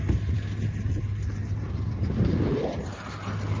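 Tractor engine running steadily while pulling a working square hay baler, a constant low drone with mechanical clatter from the baler.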